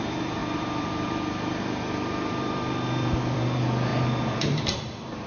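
Boy 22 D injection moulding machine's hydraulic pump motor running with a steady hum. About four and a half seconds in come two sharp clicks, and the low part of the hum drops away.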